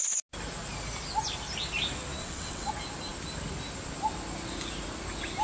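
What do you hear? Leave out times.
Red-whiskered bulbul calls and chattering notes over a steady high-pitched whine.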